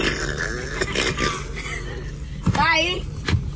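A man laughing hard in bursts, with a sharp rising-and-falling vocal outburst about two and a half seconds in and a few short knocks. Under it runs a steady low hum inside a car.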